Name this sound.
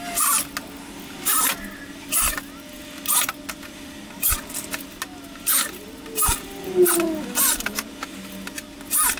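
power drill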